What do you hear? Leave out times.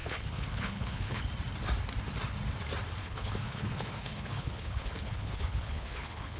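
Hoofbeats of a palomino horse loping on soft arena dirt, irregular short thuds and clicks over a steady low rumble.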